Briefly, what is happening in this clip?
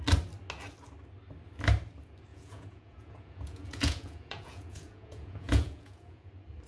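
Chef's knife chopping down onto a plastic cutting board while trimming garlic cloves: a few light taps.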